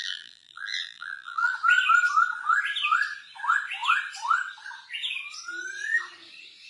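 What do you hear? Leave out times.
Caged poksay Hongkong laughingthrush singing in full voice with varied whistled phrases.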